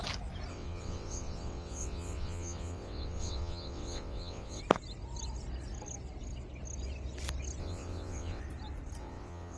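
Small birds chirping in rapid, high-pitched short notes, several a second, over a low rumble. A couple of footsteps on the dry sand at the start and a single sharp click about four and a half seconds in.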